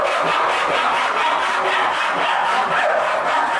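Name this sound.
hand saw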